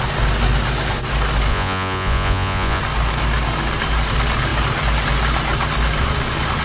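Walk-behind concrete power trowel running: its small engine runs steadily while the spinning blades work a fresh concrete slab, giving a loud, even, hissing machine noise.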